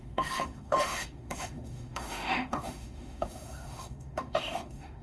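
Spoon stirring dry roat mixture of roasted flour, semolina, coconut and dry fruit in a bowl, with scattered sharp clinks against the bowl and short dry scrapes.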